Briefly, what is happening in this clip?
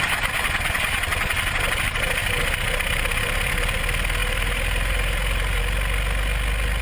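Wind and a light aircraft's engine droning on a camera mounted outside the plane.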